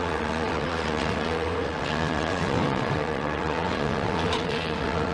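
CAT 374F demolition excavator's Cat C15 diesel engine and hydraulics running steadily under load, with a recurring hydraulic whine, as its demolition jaws crush concrete. A few sharp cracks of breaking debris near the end.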